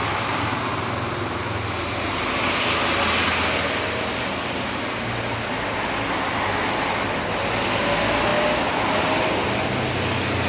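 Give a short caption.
Aquarium filter running: a steady watery hiss.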